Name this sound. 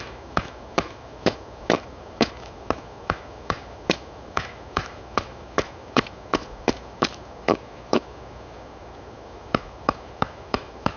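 axe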